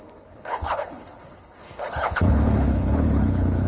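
A motorcycle engine, the BMW R 1250 GS boxer twin, is started: a brief squeak about a second in, then the engine catches about two and a half seconds in and settles into a steady idle.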